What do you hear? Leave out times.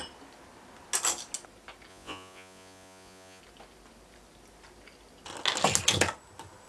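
Metal spoon clinking and scraping against ceramic bowls during a meal: a few separate sharp clinks and a short clatter.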